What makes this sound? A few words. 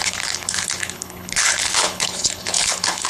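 foil wrapper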